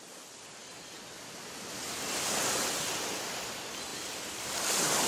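Sea waves washing onto the shore, fading up from silence, with two swells, the larger about four and a half seconds in.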